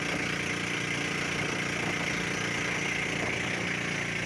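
Pump boat engine running steadily under way, heard on board, with an even rush of wind and water over it.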